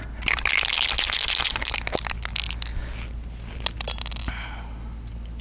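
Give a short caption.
Handling of an aerosol can of exhaust coating and its thin extension tube.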